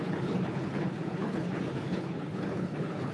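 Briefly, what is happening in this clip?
Loud, unbroken rapid drumming of a procession drum band, a dense rattling beat with no pause.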